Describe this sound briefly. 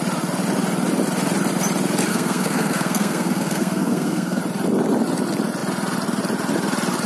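A small vehicle engine running steadily, with a rapid even pulse, as the vehicle travels along.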